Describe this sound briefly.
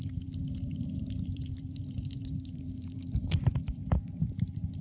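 Muffled underwater sound from a camera held below the surface while snorkelling: a continuous low rumble with a steady low drone, broken by sharp knocks and crackles.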